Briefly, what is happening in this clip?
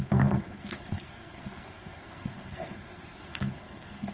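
A 15 cm square sheet of origami paper being folded and creased by hand on a tabletop.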